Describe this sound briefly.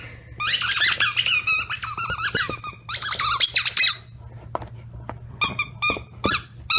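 Squeaker toy squeaking fast and over and over as a husky puppy chews it.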